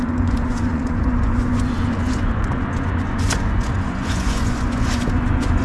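A steady low rumble with a constant hum, the drone of construction drilling machinery running nearby, with a few light clicks and rustles over it; one click stands out about three and a half seconds in.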